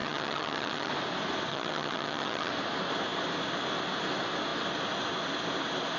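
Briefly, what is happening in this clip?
Steady engine and airflow noise of an aircraft heard from on board, an even rushing drone with a few faint steady tones and no change in level.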